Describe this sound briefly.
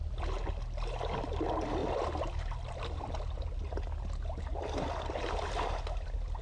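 Feet in soaked skate shoes shuffling and splashing in a shallow stream, over the steady sound of running water.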